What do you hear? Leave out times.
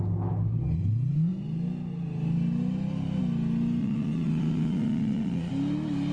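A Fox-body Mustang's engine launching off a drag-strip line and accelerating hard, its pitch climbing and dropping back at each gear change before it fades away.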